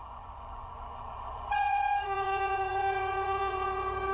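SU45 diesel locomotive approaching with a growing rumble, then sounding its horn about two seconds in: a high tone, joined half a second later by a lower tone, held as a loud two-note chord for around three seconds.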